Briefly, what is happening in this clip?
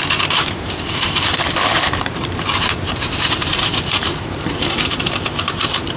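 Knife peeling an apple by hand: a quiet, irregular run of short cutting and scraping strokes as the skin is pared away.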